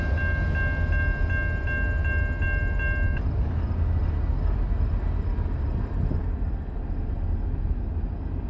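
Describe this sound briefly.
A long CN freight train of autorack cars rolls past with a heavy rumble of wheels on rail that slowly fades.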